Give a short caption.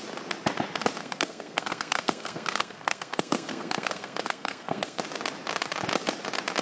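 Aerial fireworks display: a dense, continuous barrage of bangs and crackling from bursting shells.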